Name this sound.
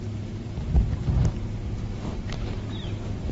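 bird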